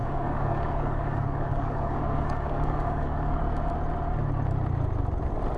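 Honda Grom's 125 cc single-cylinder engine running at low, steady speed. Its note drops and fades out about four and a half seconds in as the throttle eases off.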